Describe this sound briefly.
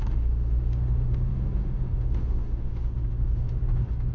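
Four-wheel-drive vehicle driving on a rough road: a steady low engine and road rumble.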